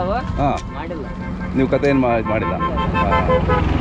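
Deccani sheep bleating in wavering calls. In the second half, a vehicle horn sounds in a string of short toots over a running engine.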